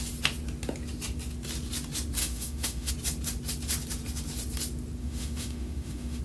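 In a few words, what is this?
brush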